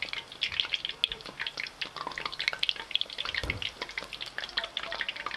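Batter fritters deep-frying in hot oil in a wok: a steady, dense crackle of small pops and spitting.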